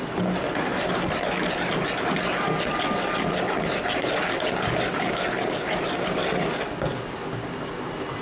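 Hand whisk beating runny cake batter in a plastic bowl: a quick, steady clatter and slosh that gets quieter about seven seconds in.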